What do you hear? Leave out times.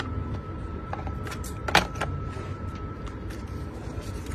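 Cardboard boxes of replacement phone screens being handled and opened: a few sharp taps and scrapes of card.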